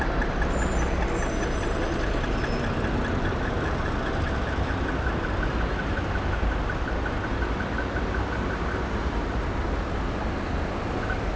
Rijeka, Croatia, Night Of Museums - Night of Museums - Sound Walk 2
Night Of Museums 2017 Rijeka